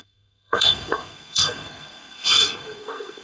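Eating sounds: four short, wet chewing and mouth clicks about a second apart, the third a little longer.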